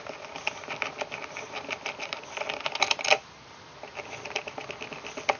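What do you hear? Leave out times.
Flathead screwdriver backing out the mounting screws of a paddle light switch from its electrical box: a rapid run of small clicks and scrapes of metal on metal.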